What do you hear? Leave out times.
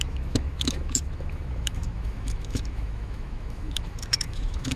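Wind rumbling on the microphone, with scattered light clicks and taps throughout.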